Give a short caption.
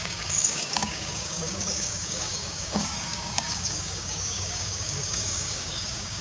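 Steady high-pitched insect chorus with a low rumble underneath, and a few faint clicks and rustles scattered through.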